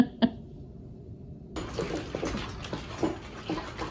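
Miniature schnauzers eating from slow-feed bowls, one plastic and one steel: faint, irregular small clicks and rustles of food and muzzles against the bowls. A few sharper short clicks come right at the start.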